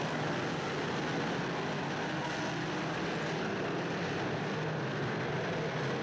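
A pack of big-block V8 modified dirt-track race cars running at racing speed, their engines blending into a loud, steady drone.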